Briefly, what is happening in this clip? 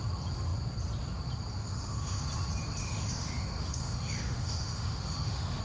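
Steady outdoor insect chorus, a constant high buzz, with a few short chirps scattered through and a low rumble underneath.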